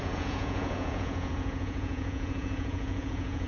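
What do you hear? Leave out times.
Diesel engines of a dump truck and a road milling machine running steadily with a low drone.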